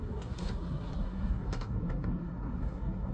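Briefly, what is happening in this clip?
Boat engine running with a steady low rumble, with a few light clicks of tackle or gear.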